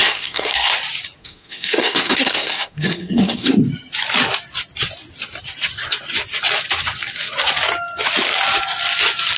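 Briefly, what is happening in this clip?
Foam packing wrap and brown packing tape being torn and pulled off a wrapped bicycle seatpost, in irregular bursts of tearing and crinkling.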